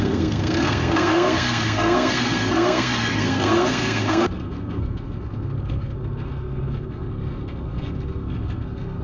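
ATV engine revved in a string of quick rises as its rear wheel spins and throws sand. About four and a half seconds in, it gives way to a side-by-side's engine running lower and steadier as the UTV drives over sand.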